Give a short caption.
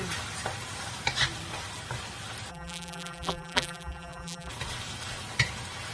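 Baby octopus and onion sizzling in a nonstick wok while a wooden spatula stirs and scrapes them.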